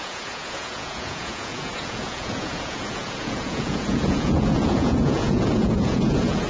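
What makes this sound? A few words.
thunderstorm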